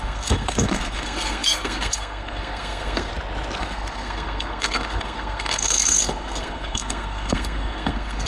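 Steel choker chain clinking and rattling as it is handled and wrapped around a log, in scattered metallic clicks, with a short scraping rush about five and a half seconds in. A low steady rumble runs underneath.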